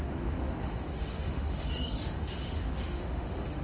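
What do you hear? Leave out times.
Steady low rumble of wind on the microphone.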